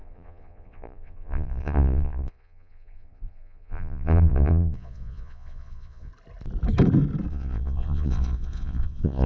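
Water sloshing and splashing around a free diver, with heavy low surges of moving water three times. The sound changes abruptly several times, like short takes cut together.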